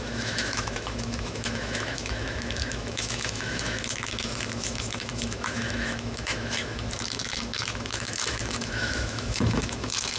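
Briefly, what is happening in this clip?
Thin plastic toy packets being crumpled and torn open by hand: a run of crinkling and crackling.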